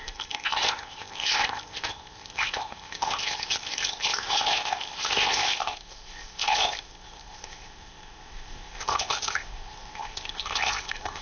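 Water splashing and dripping in irregular bursts as a cloth is rinsed to wash a person's face and hands.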